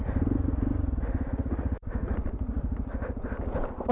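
Hero Xpulse 200 4V's single-cylinder engine running at low, steady revs with a pulsing beat, close to the microphone. The sound breaks off for an instant about halfway through.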